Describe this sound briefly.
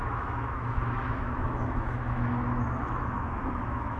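Steady outdoor rushing noise with a low rumble, over which a few faint, short, high chirps come and go.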